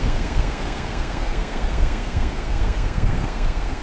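Ocean waves breaking and washing up the beach: a loud, steady rush of surf with a heavy, uneven low rumble underneath.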